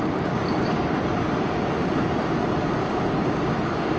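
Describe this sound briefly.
Cabin running noise of a 373-series electric express train at speed: a steady rumble of wheels on rail, heard from inside the car.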